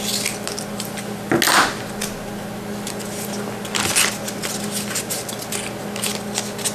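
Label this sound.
tape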